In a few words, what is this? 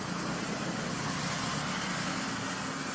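engine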